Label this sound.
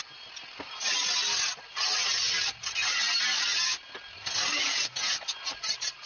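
welder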